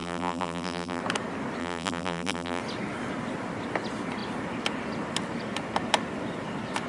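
Steady outdoor background hiss with about a dozen short, sharp ticks scattered at irregular intervals.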